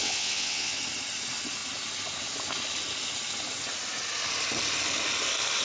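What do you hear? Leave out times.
Diced chicken breast sizzling in a frying pan with a steady hiss: the juices it released have cooked off and the pieces have started to fry.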